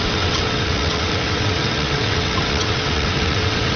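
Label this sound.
machinery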